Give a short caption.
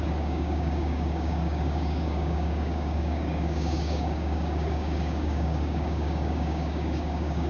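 Steady low drone of an airliner cabin in flight: engine and airflow noise heard from a passenger seat.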